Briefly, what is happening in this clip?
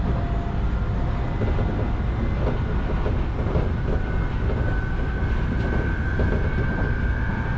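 Electric commuter train running on track, heard from inside the car.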